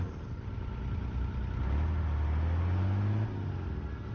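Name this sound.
truck engine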